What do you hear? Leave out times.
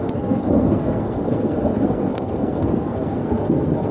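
Thunder.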